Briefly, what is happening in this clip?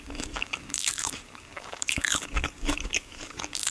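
Close-miked chewing and biting of chewy spicy Korean rice cakes (tteokbokki).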